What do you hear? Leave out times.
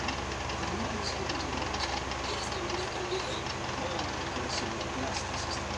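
Film soundtrack playing from a television speaker and picked up in the room: soft, indistinct voices over a steady low hum.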